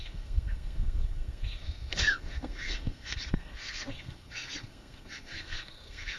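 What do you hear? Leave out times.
Small birds chirping on and off.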